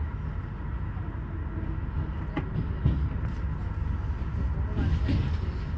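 Passenger train running along the line: a steady low rumble of wheels on track, with a faint steady hum and a sharp click a little under two and a half seconds in.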